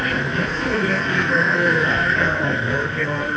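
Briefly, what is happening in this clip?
Busy beach ambience: a steady wash of surf with indistinct voices from the crowd.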